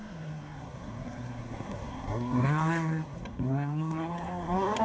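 Rally car passing close at full throttle on a gravel forest stage. Its engine runs steady as it approaches, then revs up loudest as it goes by, drops at a gear change about three and a half seconds in, and climbs again toward the end, where there is a sharp click.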